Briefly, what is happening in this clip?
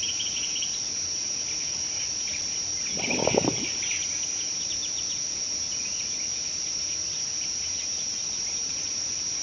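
A steady, high-pitched drone of insects runs throughout.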